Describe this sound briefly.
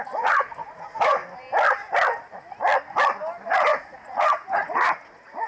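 Corgis barking during rough play.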